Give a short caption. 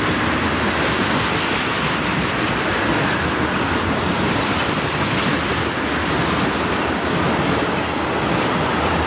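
Loaded railroad tank cars of a freight train rolling past: a steady, loud rumble and rattle of steel wheels on the rails.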